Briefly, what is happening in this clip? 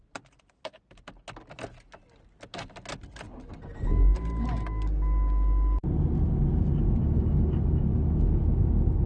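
A car's engine humming steadily.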